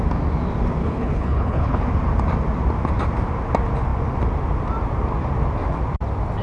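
Tennis ball hit back and forth in a rally, heard as a few faint racket pocks, the loudest about three seconds in, over steady outdoor background noise.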